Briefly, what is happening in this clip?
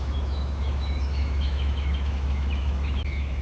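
Many small birds chirping and singing at once, short calls scattered throughout, over a steady low rumble.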